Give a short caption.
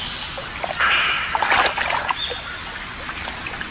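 Mudflat ambience.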